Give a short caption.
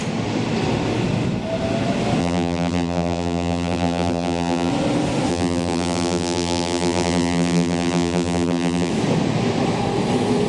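Seibu 30000 series electric train pulling out of the station: its traction motors whine in several tones that climb steadily in pitch as it gathers speed, over the steady rumble and clatter of wheels on rail.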